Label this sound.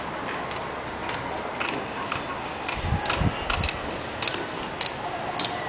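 ticking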